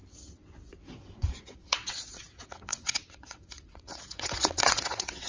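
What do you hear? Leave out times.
A Topps Gypsy Queen baseball card pack wrapper being torn open by hand.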